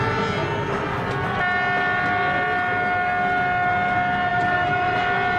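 Many boat horns sounding together in a celebratory salute, several steady tones overlapping. A strong, long blast starts about one and a half seconds in and holds to the end.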